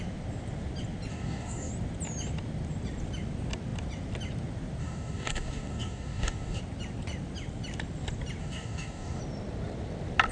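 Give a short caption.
Small wild songbirds calling in winter woods: many short high chips and quick down-slurred notes, with scattered sharp clicks.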